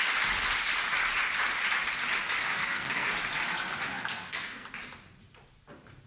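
Audience applauding, then dying away about five seconds in.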